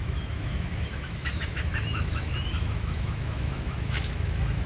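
A small squirrel (กระจ้อน) calling: a rapid series of sharp chirps about one and a half seconds in, then fainter chirps, over a steady low rumble. A short rustling burst comes near the end.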